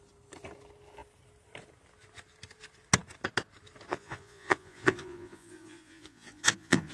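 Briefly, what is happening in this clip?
Irregular sharp clicks and snaps of plastic as a car's rear door trim panel is pried and unclipped from the door, with knocks from the screwdriver and panel.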